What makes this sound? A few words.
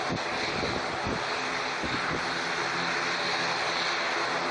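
aircraft engine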